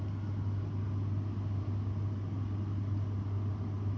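Steady low hum with an even hiss over it: a ventilation fan running.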